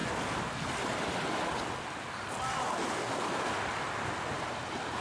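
Wind blowing on the microphone over small waves washing onto a pebble beach, a steady rushing noise.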